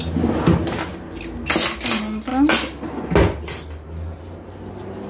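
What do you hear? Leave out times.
Dishes and cutlery clinking and clattering.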